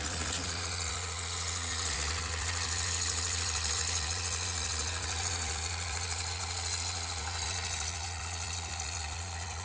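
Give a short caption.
Massey Ferguson 298 tractor's four-cylinder diesel engine running steadily under load as it pulls a chopper through crop stubble.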